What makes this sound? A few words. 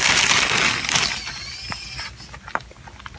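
handling noise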